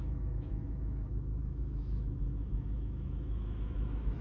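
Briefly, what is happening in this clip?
Opel Astra H on the move: a steady low rumble of engine and road noise.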